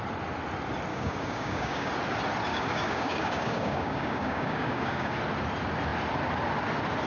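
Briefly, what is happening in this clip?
Motor traffic passing on a city road.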